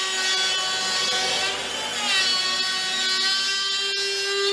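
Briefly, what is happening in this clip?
Dremel rotary multi-tool whining at high speed as it cuts into the hard wood of a log jammed on a bandsaw blade. Its pitch sags and recovers a few times as the tool bites in.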